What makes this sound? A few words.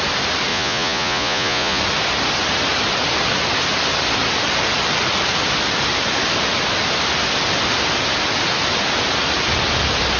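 noise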